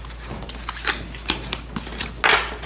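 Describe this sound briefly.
Tarot and oracle cards being picked up off a wooden table and stacked by hand: scattered soft slides and flicks of card stock, with a handful of sharper taps and clicks.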